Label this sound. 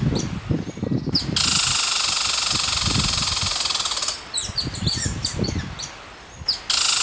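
bird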